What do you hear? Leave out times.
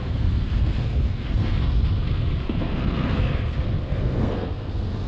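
Wind buffeting an action camera's microphone while a snowboard slides and carves over packed snow: a heavy rumble under a scraping hiss that rises and falls with each turn.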